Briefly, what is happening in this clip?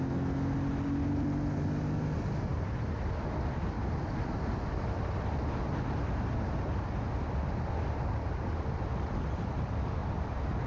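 A car at track speed, mostly steady rushing wind and tyre-on-road noise picked up by a microphone mounted low on the outside of the car.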